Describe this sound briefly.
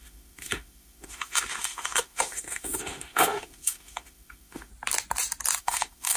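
Yu-Gi-Oh! booster packs being torn open, their wrappers crinkling, in about five bouts of crackling separated by short pauses.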